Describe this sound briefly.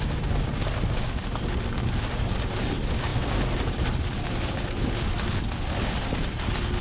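Heavy rain falling steadily, a dense patter of drops striking a hard surface, with a low steady hum underneath.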